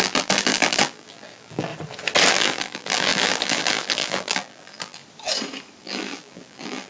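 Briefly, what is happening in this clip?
Plastic crisp packet crinkling and rustling as it is torn open and handled.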